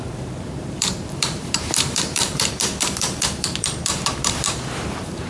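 Metal hemostat tapping against a plastic pressure manifold and syringe: a quick, even run of about seventeen sharp taps, about five a second, starting about a second in and stopping about four and a half seconds in. The taps knock trapped air bubbles loose so they rise out of the contrast line as it is drawn up.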